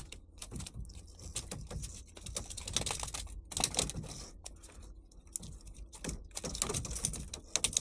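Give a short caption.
Irregular clicks, taps and knocks of fishing pliers and a just-caught trout being handled on the floor of a kayak as the fish is unhooked and measured, over a steady low rumble.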